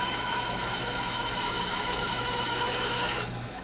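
Horizontal metal-cutting bandsaw running steadily as its blade cuts through steel angle iron under coolant. About three and a half seconds in the cut finishes and the saw shuts itself off, and the motor hum stops.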